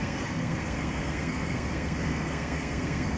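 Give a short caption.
Steady running rumble of a passenger train, heard from inside a carriage.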